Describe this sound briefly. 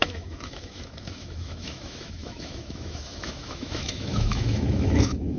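Vehicle noise.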